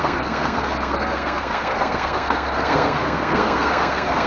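Sea waves washing against rocks, with wind: a steady rushing noise.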